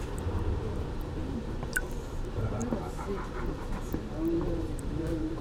Taizoin, zen garden, Kyoto - chōzubachi, bamboo tube, water drops